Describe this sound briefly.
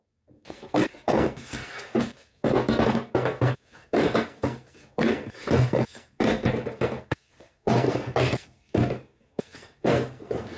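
Quick-cut series of handling noises from toys and their packaging: thunks, taps and knocks, some with a low steady hum under them, each snippet breaking off suddenly into dead silence.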